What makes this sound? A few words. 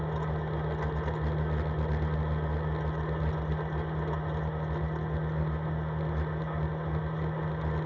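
ATV engine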